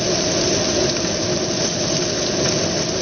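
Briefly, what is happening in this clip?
Beef tenderloin searing in hot oil in a frying pan: a steady sizzle.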